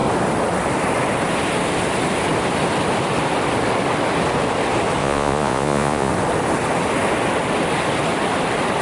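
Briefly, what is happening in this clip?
Lake Erie surf breaking and washing up a pebble and gravel beach: a steady rush of water.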